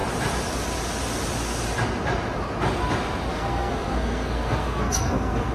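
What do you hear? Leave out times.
Tokyu 5000-series electric commuter train standing at a station platform.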